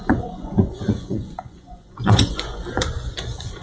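Light clicks and taps of metal parts being handled as a pump's mechanical seal is pushed onto its shaft sleeve, with one louder knock a little past halfway.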